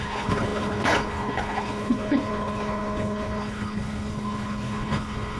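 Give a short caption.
Small battery-powered vibrating toy bug (a Nanobug) buzzing steadily on the floor, a low hum with a few higher tones starting as it is set down. A few short sharp clicks sound over it.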